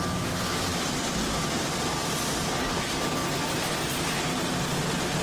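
Rubber-tyred automated people-mover train running in a tunnel and slowing into a station, with a steady running noise and a thin whine that fades out a little past halfway.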